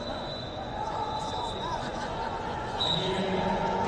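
Echoing hall din of a wrestling tournament, with coaches and spectators shouting from around the mats. About three seconds in, a short, sharp referee's whistle blast sounds as the action is stopped, and a loud sustained call sets in with it.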